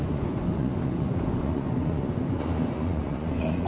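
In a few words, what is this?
badminton racket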